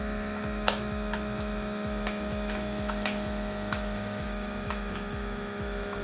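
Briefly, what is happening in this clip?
Battery-powered mini vacuum pump running steadily on a reusable vacuum bag's one-way valve, a constant electric motor hum as it evacuates the air. Scattered sharp crackles come from the bag's plastic drawing in around the filament spool.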